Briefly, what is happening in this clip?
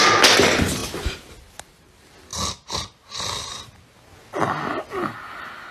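A man snoring loudly in an exaggerated way.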